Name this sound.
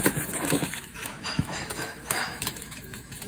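card handling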